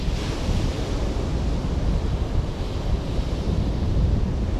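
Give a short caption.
Sea waves breaking and washing up a shingle beach, with wind buffeting the microphone in a steady low rumble.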